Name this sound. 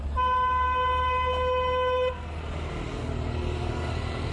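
vehicle horn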